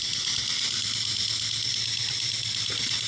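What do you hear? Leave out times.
Lawn sprinkler spraying water in a steady hiss with a fast, even flutter.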